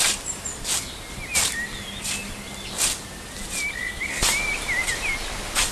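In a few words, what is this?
birds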